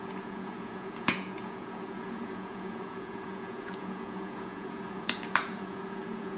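Air fryer running with a steady hum. Over it come a few sharp clicks from the flip-top cap of a squeeze bottle of salad dressing, one about a second in and two together near the end, then a low thump.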